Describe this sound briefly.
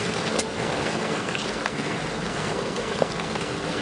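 Steady rush of water from hoses spraying and splashing on wet concrete, with a faint low hum underneath.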